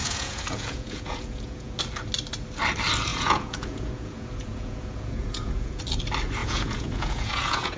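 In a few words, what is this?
knife cutting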